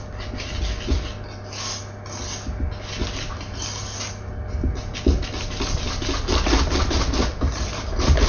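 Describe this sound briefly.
Wire balloon whisk beating brownie batter in a stainless steel bowl, its wires swishing through the batter and scraping the metal.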